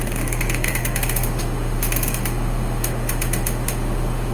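Combination dial lock being turned by hand, its dial giving off rapid runs of fine mechanical clicks in three spells: about a second and a half long, then half a second, then nearly a second.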